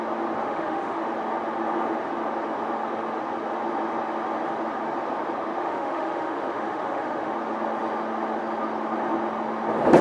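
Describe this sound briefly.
Interior running sound of a JR East E233-1000 series electric train, recorded in motor car MoHa E233-1005. Wheels on rail and VVVF traction equipment keep up a steady hum at constant speed, with no rise or fall in pitch.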